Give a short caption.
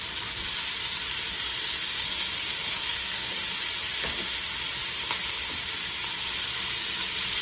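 Shelled broad beans frying in oil in a pot, a steady sizzle that slowly grows louder as chopped herbs go in and steam rises.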